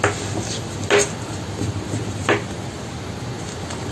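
Knitting needles clicking against each other as stitches are knitted: three short clicks, the second the loudest.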